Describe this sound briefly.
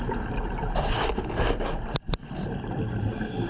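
Underwater sound on a night dive: a steady mechanical drone with bubbling and scraping.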